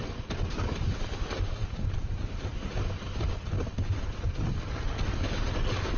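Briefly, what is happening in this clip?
Riding noise from a mountain bike on a snowy trail: a steady rushing noise from the tyres rolling over snow, with frequent knocks and rattles.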